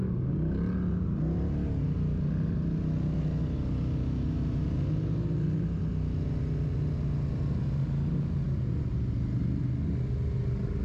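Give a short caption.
Polaris side-by-side's engine running under way on a dirt trail, its pitch rising and falling repeatedly with the throttle.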